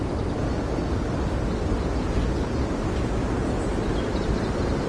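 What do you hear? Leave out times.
Fast-flowing river in full spate rushing over rocks, a steady, even rush of water.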